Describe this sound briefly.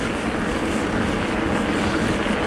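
Rockrider E-ST 900 electric mountain bike on the move.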